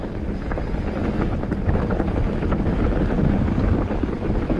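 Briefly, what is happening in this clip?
Wind buffeting a helmet or chest action-camera microphone as a mountain bike rolls down a dirt trail, its knobby tyres running over the ground with scattered rattles and clicks from the bike. The noise grows louder as the bike picks up speed.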